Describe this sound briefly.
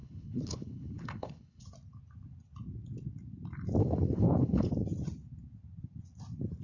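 Rustling of nylon straps and scattered sharp clicks as a vest's straps and buckles are fitted on a goat.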